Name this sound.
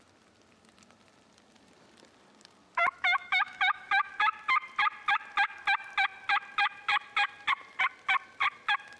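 turkey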